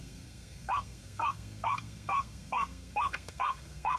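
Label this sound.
waterhen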